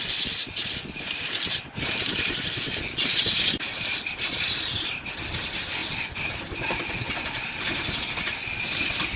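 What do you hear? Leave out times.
Turning tool cutting into wood spinning on a lathe: a high, scraping squeal that drifts in pitch, broken often by brief dips.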